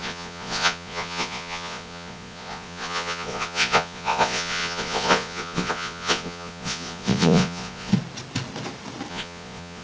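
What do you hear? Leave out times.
Hand-handling of a wooden bookbinding press.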